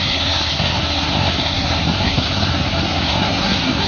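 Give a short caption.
Band sawmill running steadily, its blade sawing through sengon wood with a constant low machine hum.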